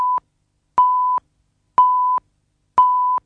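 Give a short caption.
Countdown leader beeps.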